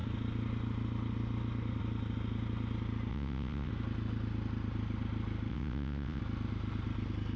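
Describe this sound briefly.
Dirt bike engine running under way on a gravel road, its revs rising and falling several times.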